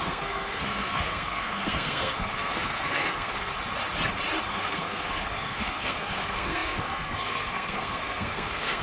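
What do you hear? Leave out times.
A motor-driven workshop machine running steadily under a hiss.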